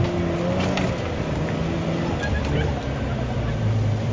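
Off-road truck engine running at low revs, its pitch stepping up and down, with a knock right at the start.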